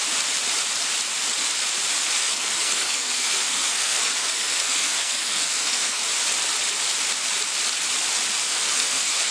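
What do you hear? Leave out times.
Mandara Falls, a narrow waterfall cascading down a steep rock face, giving a steady, unbroken hissing rush of falling water.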